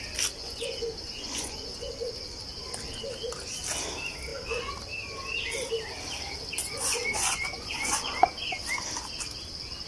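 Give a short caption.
Outdoor ambience.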